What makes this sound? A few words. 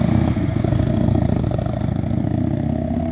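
motorcycle engine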